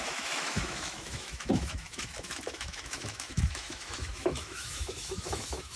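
Irregular knocks and low thumps of the phone being handled and moved about on a fibreglass boat, over a faint hiss. The loudest knock comes about one and a half seconds in.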